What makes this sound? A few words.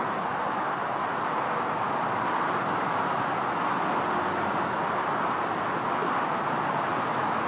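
traffic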